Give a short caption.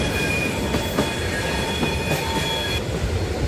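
Train running past with rolling rumble and wheel clatter.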